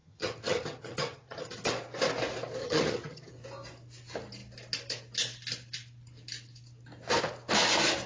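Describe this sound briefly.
Hands working small parts at the edge of a shower panel: a run of clicks, taps and brief scrapes.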